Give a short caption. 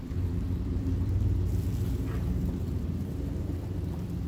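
Kebabs sizzling on a charcoal grill, with scattered small pops and crackles from the coals.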